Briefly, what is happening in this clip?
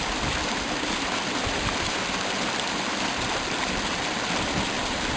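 Mountain stream rushing steadily and loudly, a constant wash of water, with a few brief low thumps.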